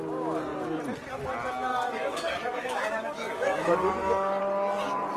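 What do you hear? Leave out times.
A herd of cattle mooing, many long calls overlapping, while the herd is being rounded up for sorting.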